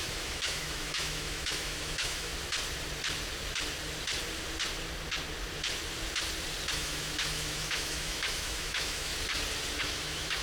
field irrigation system ... parabolic ... Bauer SR 140 ultra sprinkler to Bauer Rainstart E irrigation unit ... bless ...
England, United Kingdom, 20 May, 07:00